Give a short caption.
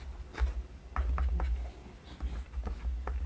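Metal palette knife scraping and tapping on a plastic ice cream lid as it mixes texture paste with ink: a string of small, irregular clicks and scrapes.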